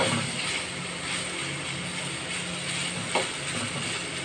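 Spiced chicken pieces sizzling in a frying pan over a gas flame while a spatula stirs them, scraping against the pan, with a sharper scrape or knock about three seconds in.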